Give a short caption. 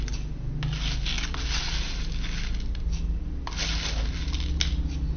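A spoon scraping, stirring and scooping dry granular bird feed in a plastic tub, in an irregular run of short rustling, rattling strokes over a low steady hum.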